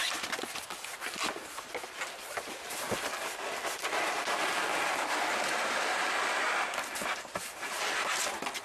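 Cardboard handling: a few sharp knocks as a shipping carton is tipped over, then a long scraping slide as the carton is pulled up off the boxed appliance inside, with a louder scrape near the end.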